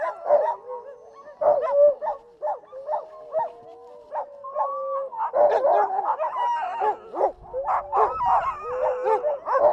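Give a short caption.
Many harnessed sled dogs barking, yipping and howling together in a constant, overlapping clamour, the excited noise of a team hooked up and waiting to run.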